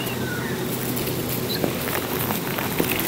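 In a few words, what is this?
footsteps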